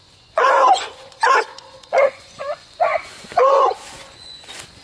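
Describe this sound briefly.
Hunting dog barking repeatedly: about ten short barks at uneven intervals.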